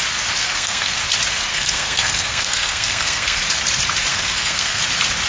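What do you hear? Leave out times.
Steady rain falling: a dense, even hiss packed with many small ticks of single drops.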